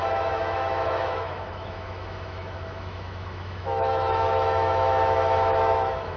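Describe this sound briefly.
Norfolk Southern diesel freight locomotive's multi-chime air horn blowing the grade-crossing signal of long, long, short, long as the train approaches. The blasts are chords of several steady tones, over a low steady rumble.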